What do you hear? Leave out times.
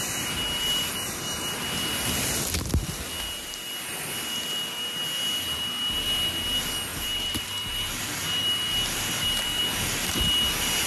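Milwaukee M18 Fuel 18-volt cordless leaf blower running steadily: a rush of air with a high, steady fan whine, blowing dry leaves across the ground.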